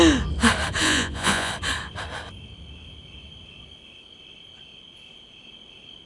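A woman breathing hard with short voiced gasps and sighs, about six of them falling in pitch over the first two and a half seconds. After that there is only a faint, steady chirring of crickets.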